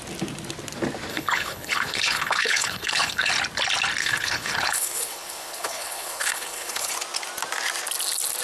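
Premixed antifreeze coolant pouring from a plastic jug through a funnel into a plastic coolant reservoir, trickling and splashing unevenly.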